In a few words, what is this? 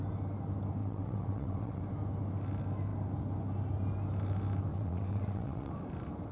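hum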